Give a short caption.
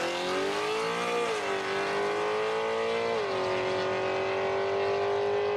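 Drag-racing car launching at full throttle.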